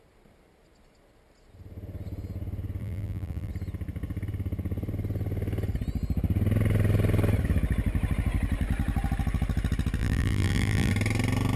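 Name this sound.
motorcycle engine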